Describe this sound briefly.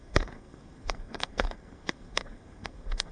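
Footsteps through tall dry grass close to the microphone.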